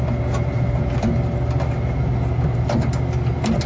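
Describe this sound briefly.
A steady low mechanical hum with light clicks and taps from handling plastic water tubing and fittings.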